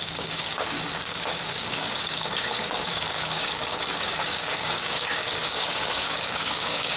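Pork belly pieces deep-frying in hot oil in a steel wok on their second fry to crisp them golden, with fish sauce being splashed in: a steady sizzle with scattered sharp pops, getting a little louder as it goes.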